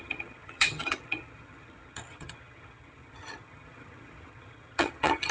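Sharp clicks and knocks as a gas stove burner is lit, then a cluster of metal knocks about four and a half seconds in as a non-stick kadai is set down on the burner's pan supports.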